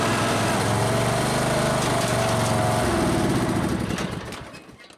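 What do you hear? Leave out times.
Lawn tractor engine running steadily.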